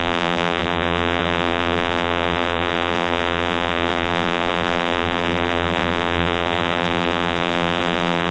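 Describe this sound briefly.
Overdriven wind rush and propeller noise on the microphone of a small camera under the wing of a flying radio-controlled model plane, a steady loud rushing with a faint motor hum that shifts in pitch now and then.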